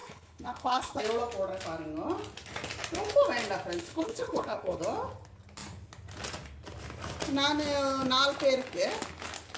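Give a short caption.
Mostly a woman's voice talking. In the gaps come short crackles and clicks as a plastic pasta packet is snipped open with scissors.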